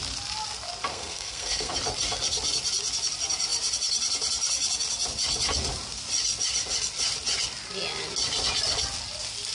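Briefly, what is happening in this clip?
Beaten eggs sizzling steadily in hot oil in a wok, with scattered taps and scrapes of a cooking utensil against the pan.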